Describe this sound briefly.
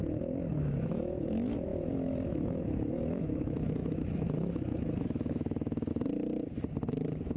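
Off-road dirt bike engine running hard, its note rising and falling constantly as the rider works the throttle over rough ground, heard from the rider's helmet.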